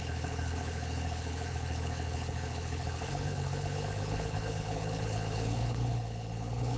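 A vehicle engine running steadily, then going to a heavier, stronger note about three seconds in, as if revved or put under load.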